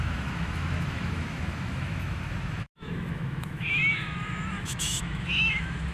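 Black cat meowing twice: one long meow, then a shorter one about a second and a half later, over a steady low background rumble.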